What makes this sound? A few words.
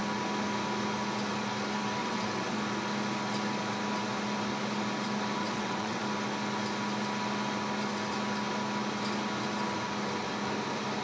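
electric motor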